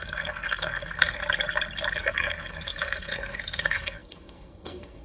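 A stream of water from a Samsung water-purifier tap pouring steadily into a glass mug holding a tea bag. The pour stops suddenly about four seconds in.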